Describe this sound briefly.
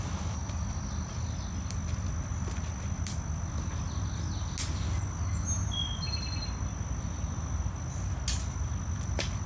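Outdoor campsite ambience: an insect's steady high-pitched trill runs on with a few brief breaks over a low rumble. Scattered sharp clicks and snaps from the campfire come through.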